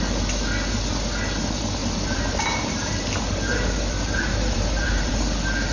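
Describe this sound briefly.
Pot of Malabar spinach and minced pork soup simmering on the stove: a steady low rumble with a few sharp clicks.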